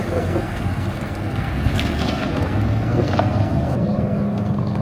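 A vehicle engine running as it drives on a dirt road, with wind noise on the microphone. The sound changes to a steadier low hum about four seconds in.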